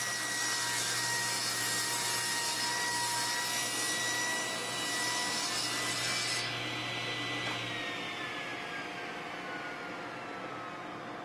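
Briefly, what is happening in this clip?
Table saw ripping a long solid walnut board, the blade's steady whine under a dense cutting hiss.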